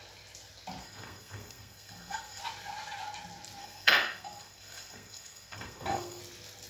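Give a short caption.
Metal spoon clinking against a small glass bowl and a saucepan while liquid is scraped into the pan and the mixture is stirred.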